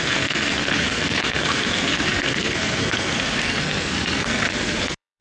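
Snow coming down: a steady, even hiss sprinkled with scattered light ticks, much like light rain. It cuts out abruptly near the end.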